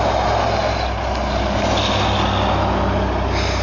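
Semi-truck's diesel engine running steadily as the rig pulls away, with a short hiss about two seconds in.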